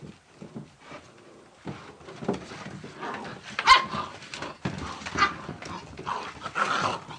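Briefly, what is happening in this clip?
Gordon Setter puppies barking and yipping in rough play, in short irregular outbursts.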